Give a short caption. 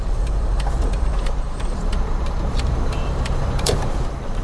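A car being driven, heard from inside the cabin: a steady low rumble of engine and road noise.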